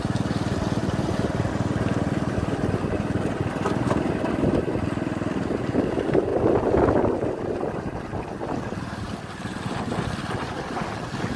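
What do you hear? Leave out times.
Small motor vehicle's engine running steadily while moving, with wind rushing over the microphone.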